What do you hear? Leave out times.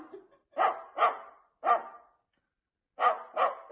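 A cockatoo imitating a dog's bark: short, clipped barks in three quick runs, about eighteen in all.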